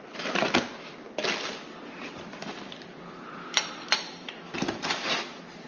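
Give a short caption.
Black foam packing sheet being handled and pulled off a child's electric bike.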